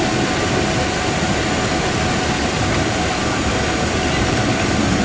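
Cabin noise of a Boeing 777-300ER rolling out on the runway after landing, spoilers up: a steady rumble of the GE90 engines and the wheels on the runway.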